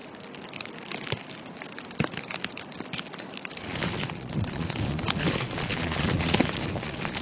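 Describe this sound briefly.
Footsteps crunching in fresh snow, irregular crackles throughout.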